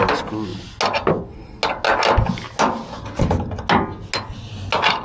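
Metal hand tools clinking and clanking: an irregular string of sharp metal knocks with a short ringing tail, about two a second.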